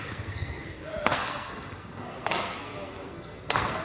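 Badminton rally: three sharp racket strikes on the shuttlecock, about a second and a quarter apart.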